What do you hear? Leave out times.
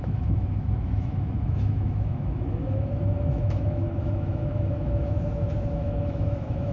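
Inside the cabin of a JR East E657-series limited express train braking into a station: a low running rumble, with a whine from the traction motors that slowly falls in pitch as the train slows.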